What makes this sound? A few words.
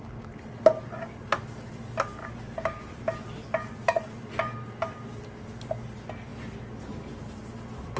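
cookware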